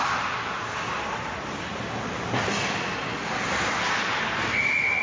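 Ice hockey play in an arena: a steady din of skates and the rink's echo, with sharp puck or stick knocks at the start and about two and a half seconds in. A steady high tone, like a whistle, comes in near the end.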